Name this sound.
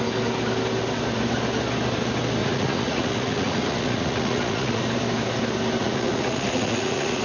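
diesel locomotive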